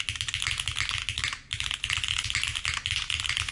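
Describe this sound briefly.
Fast, continuous typing on a Portal custom mechanical keyboard with polished Cherry MX Black linear switches, an aluminium full plate, a 40-durometer O-ring mount, TX stabilisers lubed with 205g0 and GMK Godspeed keycaps.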